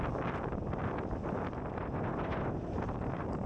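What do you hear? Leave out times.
Mountain bike descending a rough dry dirt singletrack at speed: heavy wind noise on the camera's microphone over tyre rumble, with frequent short knocks and rattles as the bike hits bumps.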